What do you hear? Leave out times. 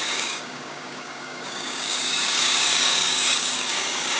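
Parting tool cutting a marking groove into a wooden blank spinning on a lathe, a steady scraping cut.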